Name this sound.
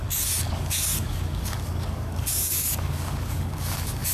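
spray paint can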